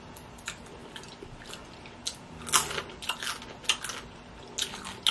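A person eating steamed blue crab meat picked with the fingers: wet chewing and mouth smacks in scattered sharp clicks, most of them bunched together around the middle.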